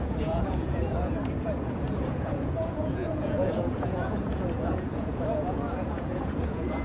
Symphony of a winter to come, Istanbul, Eminönü
The last ferryboat of the day has vehicled the passengers from work back up the bosphorus, leaving the pontoon alone, floating on black water. the wind is harsh and cold, the winter is near, and so the pontoon sings...
18 October 2010